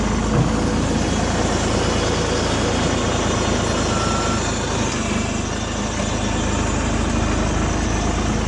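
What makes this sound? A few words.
backhoe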